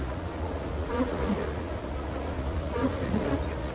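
Buzzing of an insect swarm: a steady drone with a low hum under it, with short wavering swoops in pitch now and then.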